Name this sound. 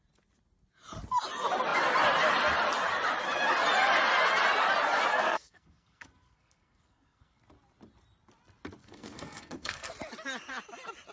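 laughter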